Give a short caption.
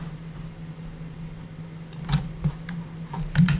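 Scattered clicks of a computer keyboard and mouse, a few at a time.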